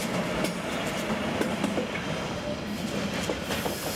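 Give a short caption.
A freight train of truck trailers and containers on wagons passes close by, growing louder as it comes, its wheels clattering over the rail joints.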